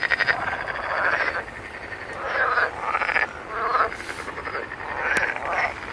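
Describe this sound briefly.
Frogs croaking.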